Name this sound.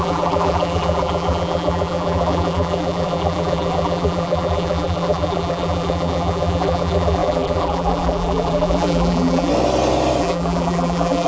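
diesel truck engine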